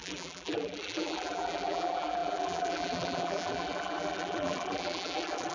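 Overhead electric chain hoist running steadily with an even, humming tone as it lowers a heavy test weight. The hoist starts after a couple of clicks about a second in.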